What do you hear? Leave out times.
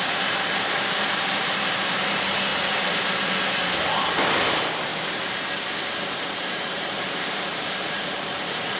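Robot-held grinding head running against a metal sheet while finishing a weld seam: a loud, steady grinding hiss with a motor whine under it, its tone shifting several times as the tool moves along the seam.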